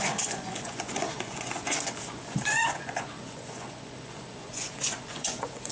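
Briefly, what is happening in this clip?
Pug puppies whimpering.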